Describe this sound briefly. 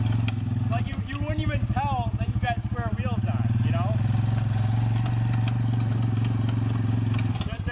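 Suzuki KingQuad ATV's single-cylinder engine running under load as the quad is driven on square wheels.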